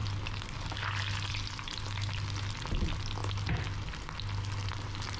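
Crumbed jalapeno poppers deep-frying in a pan of hot oil: steady sizzling and crackling with many small pops, over a low steady hum. Two soft low knocks come about three seconds in.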